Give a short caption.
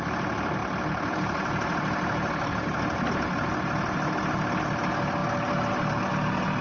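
Kalmar DC 10-600 forklift's diesel engine revving.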